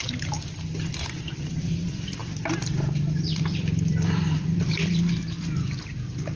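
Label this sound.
engine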